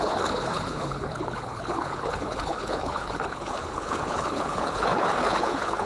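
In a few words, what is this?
waves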